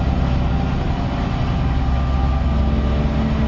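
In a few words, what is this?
truck engine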